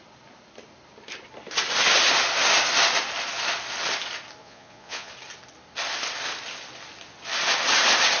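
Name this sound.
tissue paper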